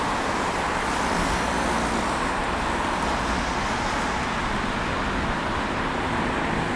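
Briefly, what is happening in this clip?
Street traffic noise heard from a moving bicycle, with a steady hum of passing cars.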